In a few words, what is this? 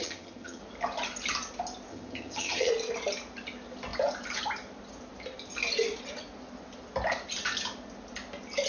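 pouring water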